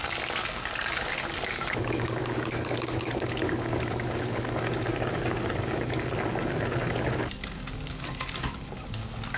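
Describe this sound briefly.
Breaded pork cutlets deep-frying in hot oil, crackling and sizzling.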